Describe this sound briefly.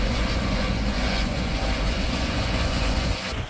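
Helicopter running close by, its rotor and engine a steady heavy rumble, mixed with wind buffeting the microphone.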